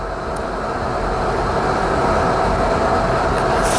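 A steady low rumbling noise with a faint droning tone in it, slowly growing louder.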